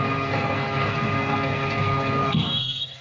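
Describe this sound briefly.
Milk vending machine's dispensing pump running with a steady, many-toned whine while milk fills the can.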